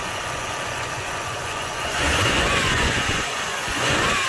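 A 1996 Buick Century's 3.1-litre (3100 SFI) V6 idling, then the throttle is snapped twice, about two seconds in and again near the end, each rev rising and dying back to idle. It is a snap test with a fuel pressure gauge on the rail, on an engine that the mechanic says misfires from weak ignition coils and lean injectors.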